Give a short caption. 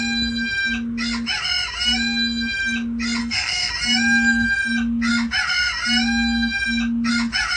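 Smartphone alarm ringing.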